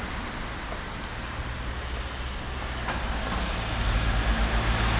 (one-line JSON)
{"title": "cologne, marzellenstr-eigelstein, unterführung", "date": "2008-12-30 14:32:00", "description": "unterführung nachmittags, vorbeifahrende pkws, fahrardfahrer und fußgänger, zugüberfahrt\nsoundmap nrw: social ambiences/ listen to the people - in & outdoor nearfield recordings", "latitude": "50.95", "longitude": "6.96", "altitude": "54", "timezone": "Europe/Berlin"}